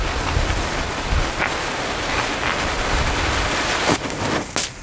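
Steady background hiss with a few faint distant firecracker pops, then a sharp crack shortly before the end and a loud firecracker bang right at the end.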